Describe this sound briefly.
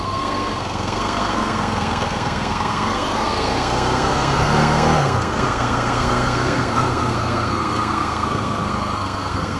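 Motorcycle engine running as the bike is ridden at low speed, its pitch stepping up and down a few times with throttle and gear changes.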